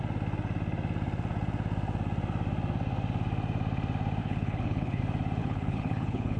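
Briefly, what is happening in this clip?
Saifeng 12 hp single-cylinder diesel engine of a two-wheel power tiller running steadily under load while it ploughs through wet paddy mud on rubber-tyred wheels.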